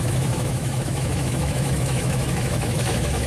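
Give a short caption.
Chevrolet Chevelle SS's V8 idling with a low, steady exhaust note as the car creeps along at walking pace.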